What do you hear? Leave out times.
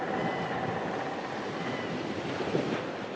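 Surf washing in on a shore with wind, a dense noisy rush that swells and eases, with faint steady high tones over it.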